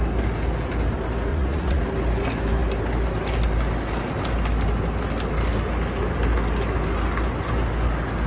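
Electric model train running along three-rail track: a steady low rumble and whir from the locomotive and rolling cars, with irregular clicks as the wheels pass over the rail joints.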